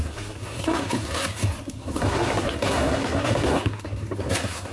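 Rustling and crinkling of shopping bags and paper packaging as groceries are unpacked, with small knocks of items being handled.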